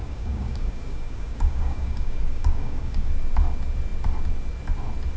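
Sparse light clicks, roughly one a second and irregular, made while straight lines are drawn on a computer, over a low steady hum.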